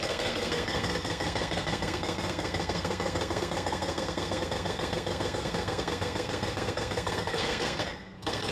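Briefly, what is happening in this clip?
Excavator-mounted hydraulic breaker pounding a concrete floor in rapid, continuous blows.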